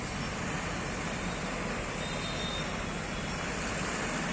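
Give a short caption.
Diesel engine of a six-wheel tipper truck running steadily at low revs as the truck moves slowly along a dirt road.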